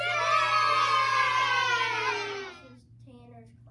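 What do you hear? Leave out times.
A class of young children shouting together in unison, answering with the word that the letters spell.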